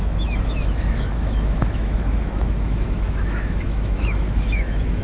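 Birds calling in short, scattered chirps over a steady low rumble, with a sharp click at the very end.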